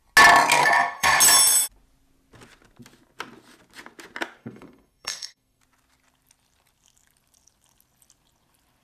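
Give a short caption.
Kitchen handling while a bowl of cereal is made: three loud knocks as the milk jug and other things are set down on a countertop.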